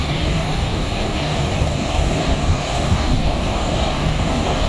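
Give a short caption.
Steady wash of breaking surf, with heavy wind rumble on the microphone.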